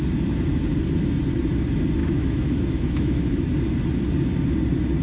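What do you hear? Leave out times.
Steady low rumble of a Boeing 757-300 in flight, engine and airflow noise heard inside the cabin at a window seat over the wing.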